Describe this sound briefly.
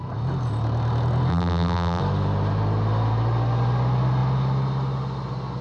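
BMW K1200LT motorcycle's inline-four engine running at low road speed, heard from on the bike, its pitch rising and falling with throttle and gear changes.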